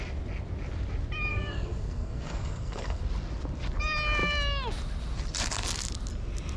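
Orange tabby cat meowing twice: a short meow about a second in, then a longer one a few seconds later that falls in pitch at its end. A steady low rumble runs underneath, and a brief rustle comes near the end as a hand strokes the cat's head.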